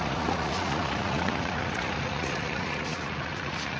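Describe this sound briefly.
Diesel engine of a MAZ-105 articulated city bus running steadily at a bus stop, a low even hum heard close by from the pavement.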